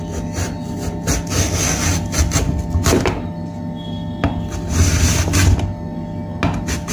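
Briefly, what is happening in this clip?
Raw green banana scraped against the blade of a hand-held plastic slicer, shaving strips of skin off in a few uneven scraping strokes.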